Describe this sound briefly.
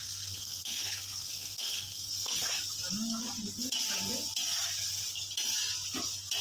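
Snow peas and shrimp sizzling as they are stir-fried in a metal wok, with a spatula scraping and clinking against the pan.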